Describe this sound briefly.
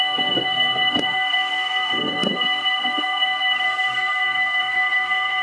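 Dutch level-crossing warning bells ringing steadily.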